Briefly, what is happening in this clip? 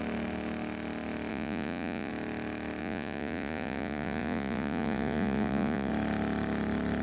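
Garden tractor's V-twin engine running steadily under load as it pulls a weight-transfer sled, its pitch drifting slowly up and down.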